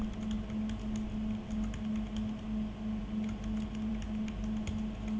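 Light, scattered clicks of a computer keyboard and mouse as a dimension is typed into CAD software, over a steady low hum.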